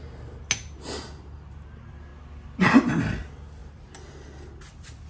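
A tire plug insertion tool being forced into a tire's tread by hand: a sharp click a little under half a second in, then a short loud burst of breath from the effort about two and a half seconds in.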